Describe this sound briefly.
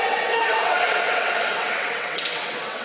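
Basketball bouncing on a wooden gym floor during play, with players shouting to each other and the sound ringing around a large sports hall.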